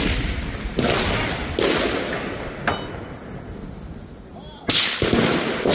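Rifle shots at a precision rifle range, about seven sudden cracks, each trailing off in a long echo. The loudest comes right at the start, more follow about a half, one and a half and two and a half seconds in, and a close group of three comes near the end.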